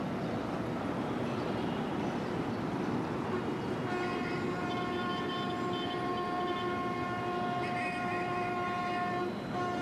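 Street traffic noise, then from about four seconds in a long, steady horn sounding several tones at once, with two short breaks near the end before it carries on.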